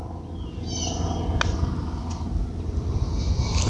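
Golf putter striking a ball once, a light click about one and a half seconds in, over a steady low outdoor rumble.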